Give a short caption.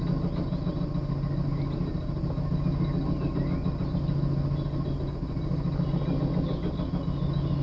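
Narrowboat engine running steadily while the boat cruises, a low, even hum.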